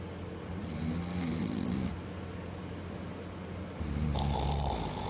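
A man snoring in his sleep: two snoring breaths, one starting about half a second in and a louder one about four seconds in.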